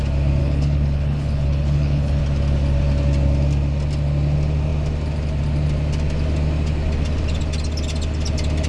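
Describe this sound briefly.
John Deere 8320 tractor's diesel engine running steadily under load, a constant low drone, with scattered rattling and clicking from a Vogel & Noot Terra Disc 500 disc harrow being pulled.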